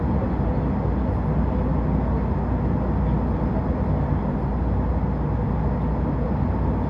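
Airliner cabin noise in cruise flight: a steady low rush of engines and airflow with a faint even hum over it, unchanging in level.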